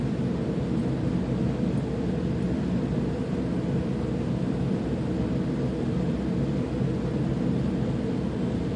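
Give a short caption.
A steady, low mechanical hum that does not change in pitch or level.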